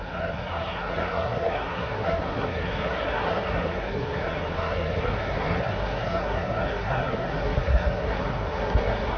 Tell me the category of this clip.
Soundscapes > Urban